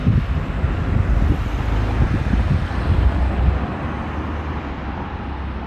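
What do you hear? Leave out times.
Street noise of a passing car.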